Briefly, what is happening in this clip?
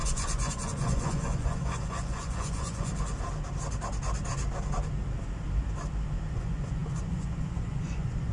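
Sharpie Cosmic Color fine-point permanent marker tip rubbing on the paper of a colouring book in quick back-and-forth strokes, colouring in a shape.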